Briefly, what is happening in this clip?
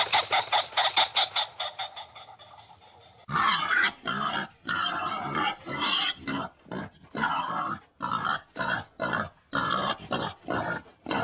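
A big cat calling.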